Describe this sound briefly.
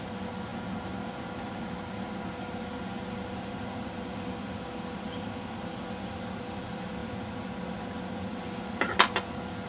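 A steady hum with several constant tones, broken by a few sharp light clicks of small metal objects.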